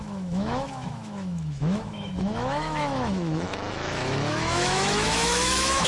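A vehicle engine revving, its pitch swinging up and down several times. From about three and a half seconds in it accelerates with a long rising pitch that drops back once near the end as it shifts up a gear.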